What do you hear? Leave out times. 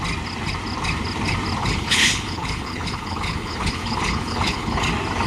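Mitsubishi Fuso truck's diesel engine running as the truck pulls slowly forward.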